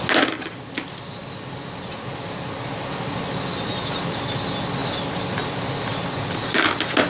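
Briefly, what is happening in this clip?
Small, sharp metal clicks as tweezers and a tiny screw tap against the Kodak Retina-Xenar lens's metal focusing mount.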